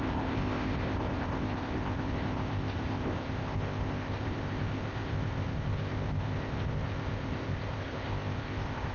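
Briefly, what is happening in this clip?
Ride noise of a cable-drawn Doppelmayr Cable Liner people-mover car heard from inside the cabin as it runs along its guideway.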